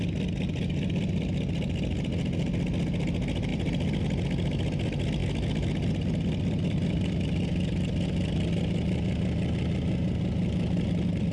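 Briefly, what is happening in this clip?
Light modified pulling tractor's engine running steadily, a loud, deep, even drone with no revving up or down.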